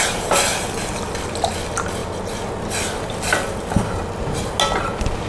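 Wooden spatula stirring grated potato and milk in a stainless steel pot, with scattered light knocks and scrapes of the wood against the pot.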